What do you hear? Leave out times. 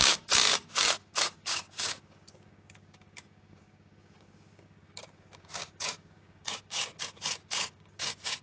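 Cordless impact driver hammering in short bursts as it runs off the bolts of an air brake chamber's clamp band. One long run early on.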